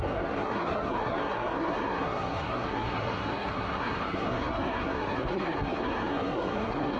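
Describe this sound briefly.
Open sea water rushing and splashing around a boat, with wind buffeting the microphone as a low rumble.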